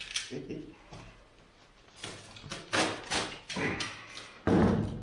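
Clear plastic stretch film rustling and crinkling in a quick run of bursts as it is pulled and pressed over the ceiling cornice, then one heavy thump near the end.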